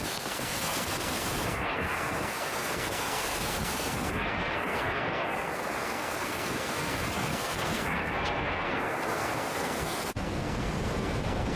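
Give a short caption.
Whitewater rapids rushing loud and steady around the kayak, heard close up from the boat.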